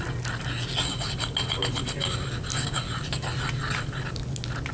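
Ceramic pestle scraping and stirring in a ceramic mortar, working ketoprofen powder and ethoxydiglycol solvent into a thick paste. Faint, with light scratchy scrapes and a few small clicks.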